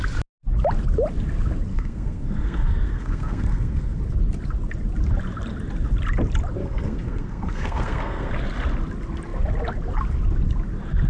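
Wind buffeting the microphone over small waves lapping and slapping against a sit-on-top kayak's hull, with scattered small knocks.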